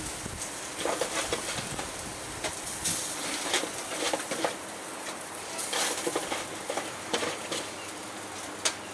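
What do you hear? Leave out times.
Metal tongs clicking and scraping on aluminium foil trays as roast vegetables are lifted out and dropped onto another tray, with irregular sharp clicks.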